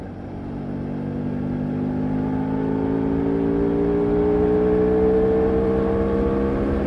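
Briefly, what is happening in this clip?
Ducati Multistrada V4 Rally's 1158 cc V4 engine under hard acceleration at high speed.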